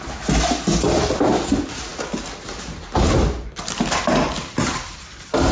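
Unboxing a portable gas grill: a cardboard box and polystyrene packing blocks being pulled off and set down on a stone countertop, giving irregular knocks, scrapes and rustles.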